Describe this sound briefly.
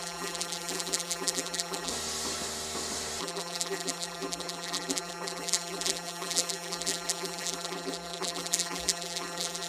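Electric sheep-shearing handpiece running steadily while clipping a sheep's fleece, a continuous motor hum with a fast, even rhythm from the reciprocating cutter.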